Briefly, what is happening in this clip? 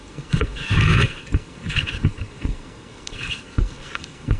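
Sulphur-crested cockatoos feeding on seed on paving right beside the microphone: irregular sharp beak taps and knocks.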